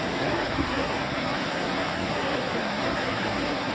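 Fast mountain river rushing over boulders and rapids: a steady, loud roar of white water.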